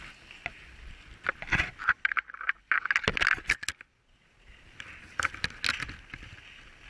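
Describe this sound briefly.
Skis scraping and hissing over snow in long runs, broken by sharp clicks and knocks.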